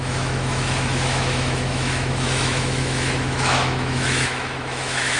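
Steady low drone of the engine-driven screed machine running, with even rapid pulsing, and a few short scrapes of semi-dry cement screed being worked by hand.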